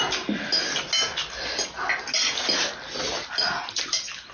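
Metal forks clinking and scraping on ceramic plates while noodles are eaten, with a handful of sharp clinks spread out, the loudest at the start.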